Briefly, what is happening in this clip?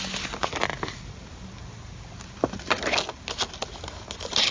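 Handling of a blue plastic Blu-ray case and its discs: scattered plastic clicks, scrapes and rustling.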